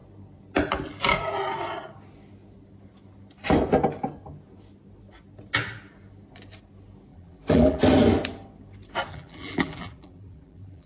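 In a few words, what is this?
dishes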